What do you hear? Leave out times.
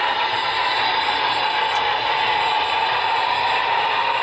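Model Union Pacific Challenger steam locomotive hauling a freight train on a model railroad: a steady running noise with no clear beat.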